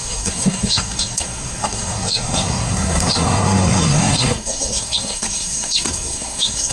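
Small birds chirping in short, high calls, with scattered clicks and taps. A rush of low noise builds over the first half and cuts off suddenly about four and a half seconds in.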